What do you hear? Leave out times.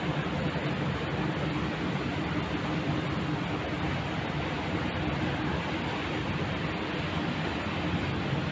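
Steady engine drone of a river cruise motor ship under way, with a faint hum, over the rushing of its propeller wash churning behind the stern.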